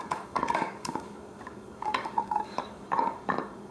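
A bulldog-mix dog gnawing a hard nylon chew toy (Bullymake Pawpeller): irregular sharp clicks and scrapes of teeth on the nylon, a few a second.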